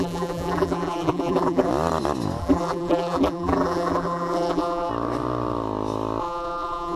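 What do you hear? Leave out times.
Honda motocross bike engine revving hard on a steep dirt climb, its revs surging up and down rapidly.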